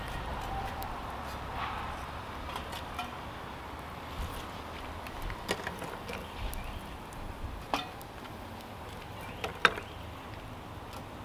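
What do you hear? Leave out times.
Wood fire burning in a rocket stove.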